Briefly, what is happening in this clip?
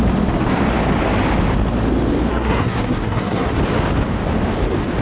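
Steady wind rush over the microphone of a moving BMW GS adventure motorcycle, with the low drone of its engine underneath at cruising speed.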